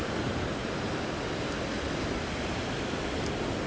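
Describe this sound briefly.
Ocean surf breaking and washing over the coastal rocks, a steady rush of white water.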